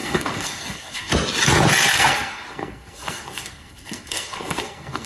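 Pages of a picture book being handled and turned: paper rustling and swishing, loudest about one and a half seconds in, with a couple of soft knocks before it.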